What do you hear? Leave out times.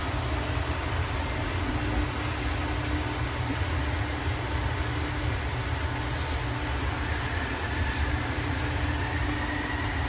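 JFK AirTrain, a driverless Bombardier linear-induction-motor train, running on its elevated guideway, heard from inside the car: a steady low rumble with a motor whine.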